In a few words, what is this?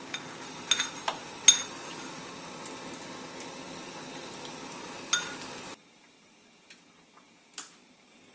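boiling pot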